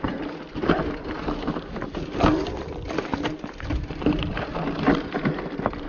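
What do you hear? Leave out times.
Mountain bike ridden over a rough, stony trail: tyre noise and the bike rattling.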